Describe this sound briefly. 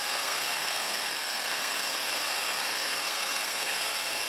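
Festool Domino joiner running steadily while cutting mortises, together with the even rush of the dust extractor on its hose.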